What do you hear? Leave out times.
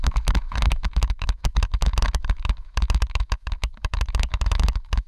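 Mountain bike descending a rough dirt trail, heard through an action camera: a loud constant rumble of wind and vibration on the microphone with dense, rapid clattering and knocking as the bike and camera mount jolt over the ground.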